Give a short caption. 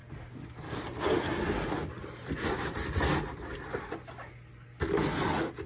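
Cardboard box and plastic packaging being handled during an unboxing, with irregular rustling and scraping in bursts separated by short pauses, the RC car body rubbing against the cardboard.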